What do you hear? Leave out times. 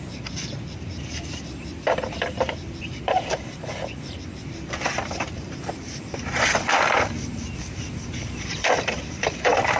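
Hollow bamboo poles knocking and clattering against one another as they are laid side by side for a floor on a bamboo frame. The knocks come irregularly in small clusters.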